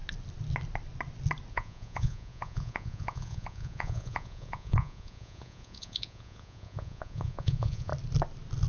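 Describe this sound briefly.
Stickers being pressed onto and peeled off a microphone right at the capsule: irregular sticky crackles, clicks and taps over a low handling rumble.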